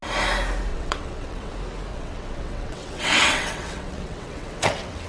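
Low room noise with one short, breathy sniff through the nose about two and a half seconds in, and a few faint clicks and rustles of a person moving and handling things.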